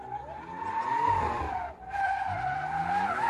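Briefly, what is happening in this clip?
A drift car's engine revving up and down again and again while its tyres squeal as it slides.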